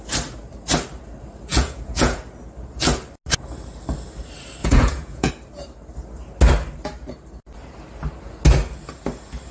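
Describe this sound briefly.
Chef's knife chopping vegetables on a plastic cutting board.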